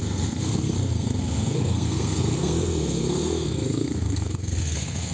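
Trail motorcycle engines running, with the pitch revving up and down a few times around the middle.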